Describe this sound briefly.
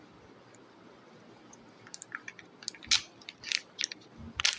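Plastic Kinder Joy surprise eggs being handled and opened: spells of crinkling and clicking as the plastic shell is pulled apart and the thin seal is peeled off the treat half, with quiet gaps between spells.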